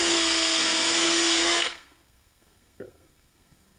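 DeWalt 20V MAX cordless drill running at a steady speed as it bores a hinge-pin hole through the barrels of a wooden hinge blank held in a drilling jig. It stops a little under two seconds in, and a short click follows about a second later.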